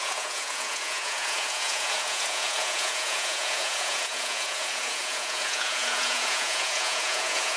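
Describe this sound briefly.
Marinated chicken breast pieces sizzling in a lightly oiled grill pan: a steady frying sizzle that grows a little louder as more pieces are laid in.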